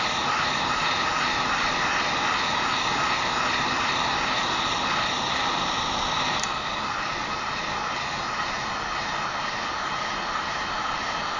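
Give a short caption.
Wagner HT-1000 heat gun blowing hot air steadily with a motor whine, reflowing the solder under a laptop's nVidia GPU chip.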